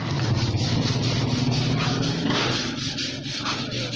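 A machine running steadily, with a low hum under a rasping noise that pulses about four times a second.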